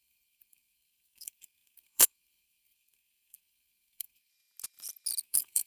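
Small handling sounds of rubber loom bands and a loom hook: a sharp click a little over one and a half seconds in, then a quick run of short, high squeaky ticks near the end.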